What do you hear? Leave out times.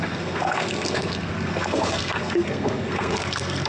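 Sea kayak paddling: water splashing and dripping off the paddle blades in irregular strokes over a steady low hum.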